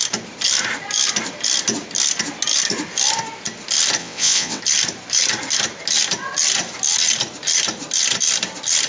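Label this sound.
ratchet wrench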